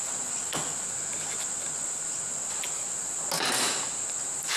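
Metal knocks and clatters from a tractor engine oil pump being handled and turned over on the bench: a light click about a second in, a louder clatter a little after three and a half seconds, and a softer knock about a second later. A steady high-pitched drone runs behind it.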